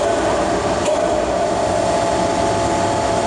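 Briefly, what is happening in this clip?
Steady din of heavy shop machinery as an overhead crane lowers a large corrugated steel panel.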